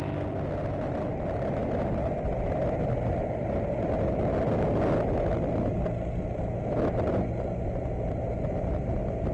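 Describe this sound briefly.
Motorcycle on the move.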